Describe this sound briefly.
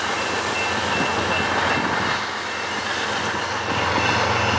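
Diesel locomotives of a BNSF coal train approaching and passing under power.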